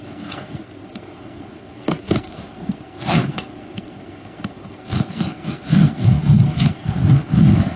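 A cardboard parcel being opened by hand: a few sharp clicks and scrapes, then from about five seconds in a dense run of rubbing, scraping and tearing as the packing is pulled open.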